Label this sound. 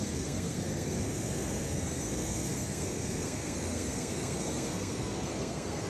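ocean surf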